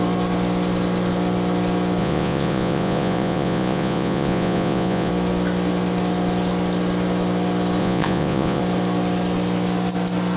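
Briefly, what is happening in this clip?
A steady hum made of several unchanging tones, with three short faint clicks.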